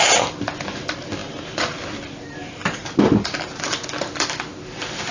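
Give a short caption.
Foil blind bag crinkling as it is snipped open with scissors and handled.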